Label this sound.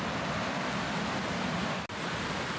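river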